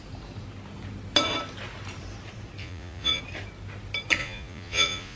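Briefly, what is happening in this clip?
Metal fork and spoon clinking against a soup bowl while lifting noodles, several short ringing clinks.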